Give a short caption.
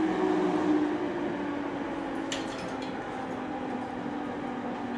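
Running sound of a 209 series electric train heard from inside the car, with the Mitsubishi GTO inverter's whine slowly falling in pitch as the train slows.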